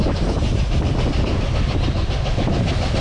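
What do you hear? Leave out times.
Train hauled by Reading & Northern steam locomotive 2102 running on the track, with a steady, unbroken rumble of wheels on rails.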